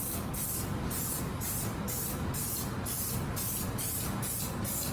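Aerosol spray can of coating protectant being sprayed in short, quick hissing bursts, about three a second.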